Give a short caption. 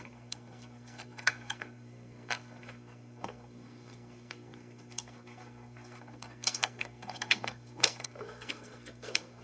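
Irregular small clicks and taps of hard plastic parts being handled and pressed onto the plastic hull of a 1:16 RC model tank, over a steady low hum.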